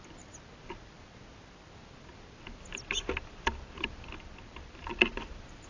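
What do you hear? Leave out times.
Close, sharp tapping in irregular quick runs from a small bird pecking at fat balls in a net feeder, with brief thin, high descending calls of small birds now and then.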